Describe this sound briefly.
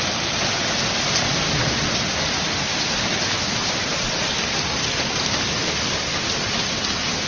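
Rain with a little hail still falling on grass and plants: a steady hiss of many small impacts as the hailstorm slows down.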